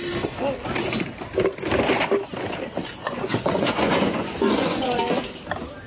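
Mixed household items (plastic, metal, cloth) clattering and rustling as a gloved hand rummages through a bin of goods, with short knocks and clinks throughout. Voices murmur in the background, briefly clearer near the end.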